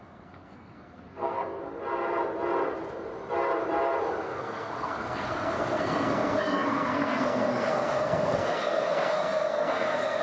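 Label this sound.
passenger train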